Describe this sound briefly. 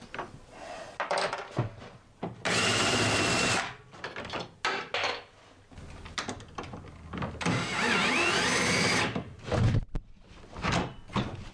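Cordless drill driving screws into a refrigerator door's latch and hinge hardware in three short runs, each pitch rising as the motor spins up. Clicks and knocks from handling the door and screws come in between, with a loud clatter of knocks just after the third run.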